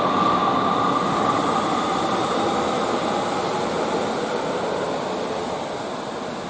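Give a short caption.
Eight-car electric train pulling out of an underground station: steady running and wheel noise with a faint motor whine, slowly fading as it leaves.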